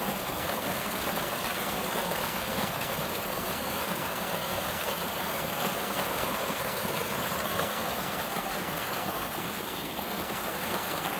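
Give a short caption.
Water gushing steadily out of a black corrugated plastic drain pipe and splashing down a rocky channel: the drain running full, its beaver blockage cleared.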